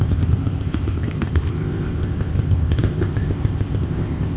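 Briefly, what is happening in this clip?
Motorcycle engine running at low speed close by, its note rising and falling a little now and then.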